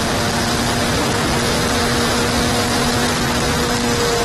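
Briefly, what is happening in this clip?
Tundra RC plane's propeller and motor running in flight, heard from a camera mounted on the plane. A steady hum is heard over heavy wind rush on the microphone.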